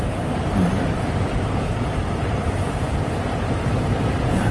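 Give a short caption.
Steady low rumble of a car driving slowly on a snow-covered street, heard from inside the cabin: engine and tyre noise.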